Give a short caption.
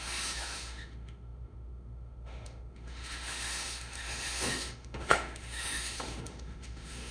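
A metal-framed VEX competition robot being handled by hand, tilted up and set back down on foam field tiles. Its frame and wheels make scraping and rattling sounds, with a series of sharp clicks and knocks.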